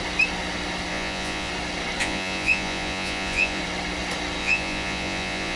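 Steady low mains hum and hiss from a Conar signal tracer's speaker, with no crackle of arcing from the leaky capacitor under test. Four short high chirps come through at uneven gaps, and a faint click a little past one and a half seconds in.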